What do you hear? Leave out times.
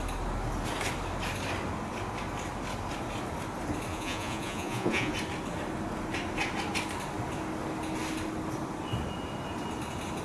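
Metal painting knife scraping and tapping as acrylic paint is picked up from a palette plate and dabbed onto paper, with scattered small clicks.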